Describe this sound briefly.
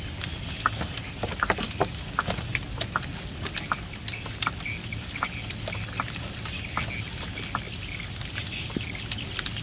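Live shrimp being handled: scattered sharp taps and rattles as they flick against a plastic basket and are dropped into a styrofoam box, over a steady low rumble.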